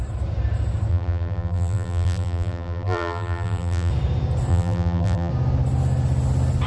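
Diesel freight locomotive running with a loud, steady deep rumble. A short horn blast sounds about two and a half seconds in, and a brief hiss comes near the end.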